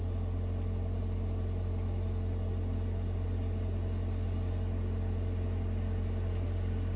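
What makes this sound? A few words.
boat engine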